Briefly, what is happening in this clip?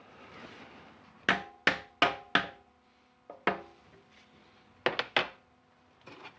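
Hammer striking metal on a 4L60e automatic transmission during teardown.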